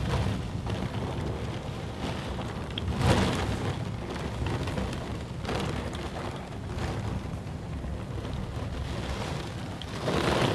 koeln, rain in cullis - koeln, heavy rain at window
heavy rain during a thunderstorm.
recorded june 22nd, 2008.
project: "hasenbrot - a private sound diary"